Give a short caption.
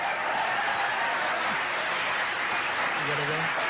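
Studio audience applauding and cheering, a dense steady clatter of clapping with a few shouts on top, which began just before.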